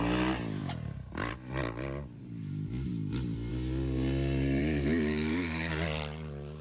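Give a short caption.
Dirt bike engines revving around a motocross track, the engine note climbing and falling repeatedly as the riders accelerate and shift. Under it a nearby motorcycle engine idles steadily.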